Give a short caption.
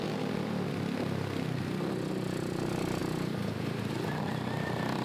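Motorcycle engine running on the move, heard from on board, its pitch rising and falling with the throttle and gear changes.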